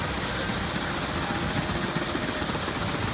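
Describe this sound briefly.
Water cascading steadily over the edge of a long ornamental pool into a shallow channel below.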